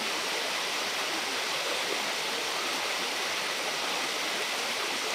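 Steady rush of a fast mountain river running over rocks in whitewater rapids.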